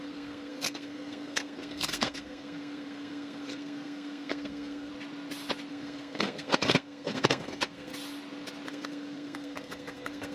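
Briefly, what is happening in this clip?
A steady machine hum under frequent clicks, crackles and light clatter as stainless steel tubing is handled and TIG-welded on a steel workbench.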